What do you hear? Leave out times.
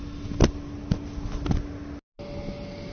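Workshop background noise.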